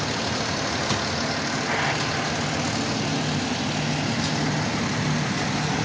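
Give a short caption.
A large vehicle's engine idling with a steady low hum, over a background of street traffic.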